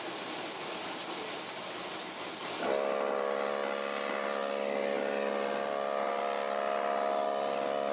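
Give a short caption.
Deep ship's horns sounding long, chord-like blasts as a ship leaves port, broken by a few short pauses; before them there is a steady rushing noise.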